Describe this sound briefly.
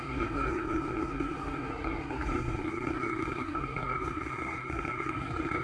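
Motorcycle engine running steadily while riding at road speed, over a low rush of wind and road noise.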